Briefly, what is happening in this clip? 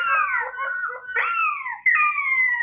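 Several Alexandrine parakeets calling.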